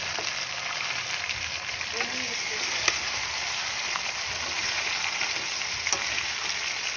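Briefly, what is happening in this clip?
Chicken wings sizzling steadily in hot oil in a metal wok, with catsup and oyster sauce poured over them.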